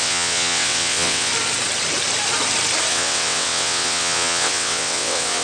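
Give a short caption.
Hot oil in a deep fryer sizzling steadily as battered pork rib pieces fry in a wire basket.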